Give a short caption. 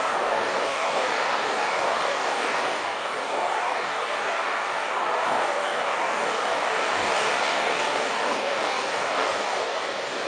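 An AP1-88 passenger hovercraft running close by: a steady, loud rush of its lift fans and ducted propellers, with air blowing out under the skirt.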